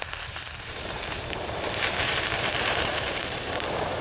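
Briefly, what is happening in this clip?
Chicken pieces on skewers sizzling over hot charcoal: a continuous hiss with scattered small crackles and pops, over a steady low rumble.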